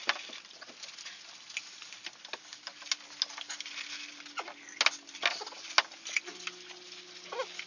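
Scattered quick clicks, taps and crinkles from a group eating fast food: paper wrappers, cups set down on the table, chewing and handling food. A faint steady hum comes in about two and a half seconds in.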